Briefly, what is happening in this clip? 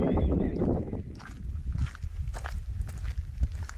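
Gusting wind buffeting the microphone, coming in waves.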